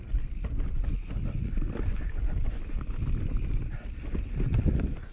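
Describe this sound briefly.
Wind buffeting the camera microphone over the rumble of knobby tyres on dry dirt singletrack as a Giant Reign full-suspension mountain bike descends, with frequent knocks and rattles from the bike over roots and rocks. It runs quieter in a few stretches and louder in others.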